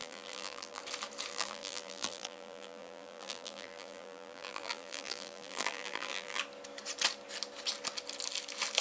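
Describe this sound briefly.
Cardboard box and clear plastic bags being handled and unpacked: irregular crinkling, rustling and small clicks, over a steady low hum.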